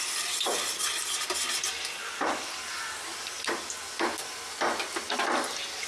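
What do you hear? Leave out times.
Metal spoon clinking and scraping against a small stainless steel tadka pan in irregular sharp knocks, over a faint sizzle of cumin seeds frying in hot oil.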